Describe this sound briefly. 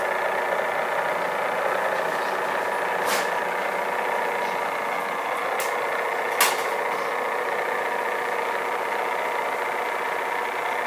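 Steady whirring hum of a small electric motor, holding one even pitch throughout.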